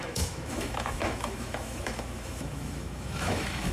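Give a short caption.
A handful of sharp clicks and knocks from small tableware being handled and set down on a wooden counter during cleaning.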